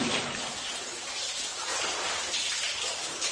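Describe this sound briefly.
Water dripping and raining down from the rock ceiling of a flooded mine tunnel, a dense steady patter of drops splashing into standing water.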